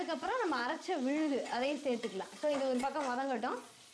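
Steel spatula stirring and scraping in a stainless-steel kadai as small onions, garlic and curry leaves fry in oil.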